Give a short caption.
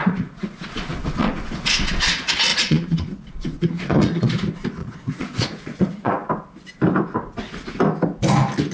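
Bar clamp being slid onto and tightened against a wooden workbench frame: a string of irregular clicks, knocks and scrapes of metal and wood.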